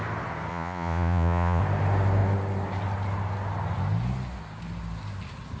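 A car engine running at low revs close by, a steady low hum that grows louder about half a second in and changes pitch about three and a half seconds in before easing off.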